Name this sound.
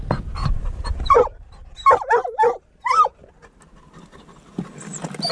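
dog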